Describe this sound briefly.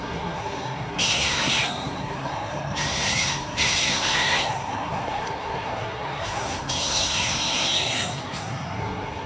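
Norfolk Southern freight train rolling past.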